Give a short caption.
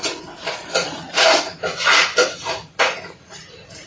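Stainless steel cooking pot and metal utensils clattering on the stove: a run of irregular metal clanks and knocks.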